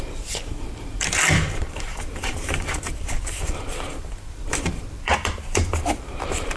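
Small clicks, scrapes and rubbing of hands and a hand tool on a brass pipe fitting of a sanitary wall box as it is tightened, with a louder scrape about one and a half seconds in and a cluster of clicks past the middle.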